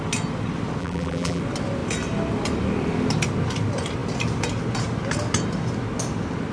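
Metal spatula clicking and tapping against an iron karahi as a curry is stirred: a dozen or so sharp, irregular taps over a steady low hiss.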